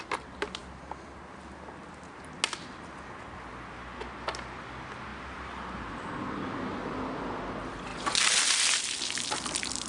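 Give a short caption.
A bucket of ice water tipped over a person.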